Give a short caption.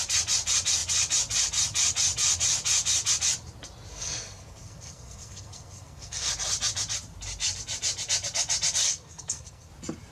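Hand sanding of a padauk rosette inlaid in a guitar top.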